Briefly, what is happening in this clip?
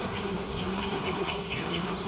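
Steady buzzing drone of many flying insects.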